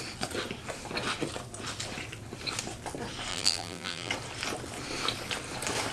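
Two people chewing mouthfuls of bacon avocado cheeseburger close to the microphone: soft, wet mouth smacks and clicks at irregular intervals.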